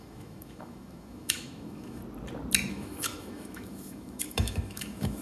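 A person chewing a mouthful of watermelon, with scattered small wet clicks from the mouth that come more often in the second half. A couple of low thumps near the end.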